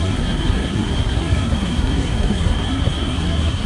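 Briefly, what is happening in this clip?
Aircraft engine and airflow noise heard inside the cabin in flight: a loud, steady low drone with a constant high whine.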